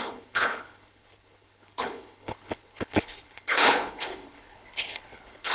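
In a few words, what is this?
lift controller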